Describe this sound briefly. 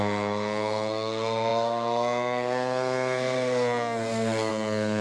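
Propeller engine of a 104-inch Slick radio-controlled aerobatic plane running in flight, a steady drone whose pitch rises and falls as the plane throttles and manoeuvres.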